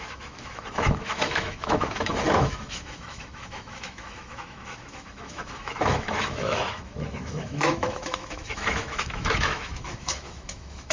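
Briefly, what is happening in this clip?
Dogs panting close by.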